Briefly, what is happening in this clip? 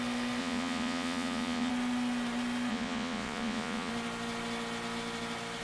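BMW S1000XR's inline-four engine and exhaust running at cruising speed inside a road tunnel, a steady drone.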